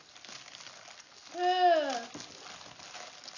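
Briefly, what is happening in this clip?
Crinkling of plastic wrapping as items are handled and unwrapped.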